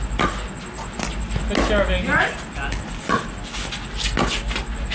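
Pickleball rally: a hard plastic pickleball struck back and forth, five sharp pocks at uneven intervals from paddle hits and bounces.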